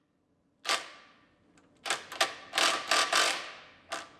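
Scattered metal clicks from a cordless ratchet, its battery dead, being worked by hand on a sway bar link nut. There is one click about a second in, a quick cluster from about two to three and a half seconds, and another near the end. No motor runs.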